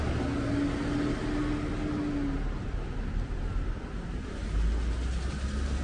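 Street traffic: a motor vehicle running close by. A steady hum holds for about two seconds in the first half, and the low rumble swells briefly around five seconds in.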